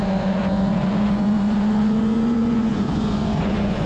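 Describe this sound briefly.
Honda CB650R's inline-four engine through an Akrapovic exhaust, pulling at steady, fairly high revs, over a steady rush of wind.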